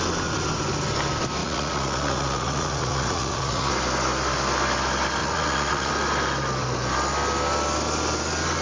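2003 Ski-Doo Legend snowmobile engine running under way, its pitch rising and falling gently as the throttle changes, over a steady rush of noise.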